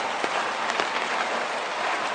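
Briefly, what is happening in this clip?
Rain falling on the leaves of a forest, a steady pattering hiss with many scattered single drips.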